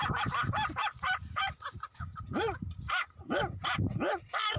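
A man imitating small puppies with his voice: a quick run of short, high yips, then a few longer whimpers that rise and fall.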